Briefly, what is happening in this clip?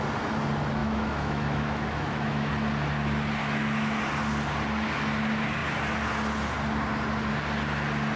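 Road traffic: a steady low engine hum under a wash of tyre and engine noise.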